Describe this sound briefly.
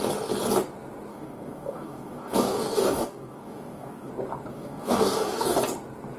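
A person slurping thick tsukemen dipping broth from a spoon.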